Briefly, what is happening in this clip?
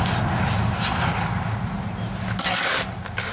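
Shovel scraping into gravel in a wheelbarrow.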